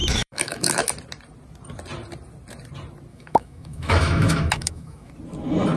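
Plastic bag crinkling, with small clicks and rattles of seeds in a glass jar as a chipmunk digs into it.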